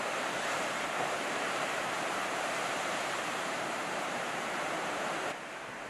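Steady wash of ocean surf with wind, with no distinct breaks or voices. It drops abruptly to a lower, quieter wash near the end.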